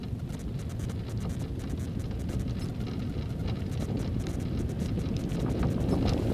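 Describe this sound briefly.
Wind rushing over the microphone and tyre rumble of an engineless gravity race car coasting downhill, growing steadily louder as it gathers speed.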